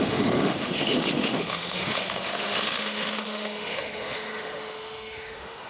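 Radio-controlled model airplane taking off: loud and noisy at first as it runs past close by, then a steady hum from its motor and propeller from about two seconds in, fading as it climbs away.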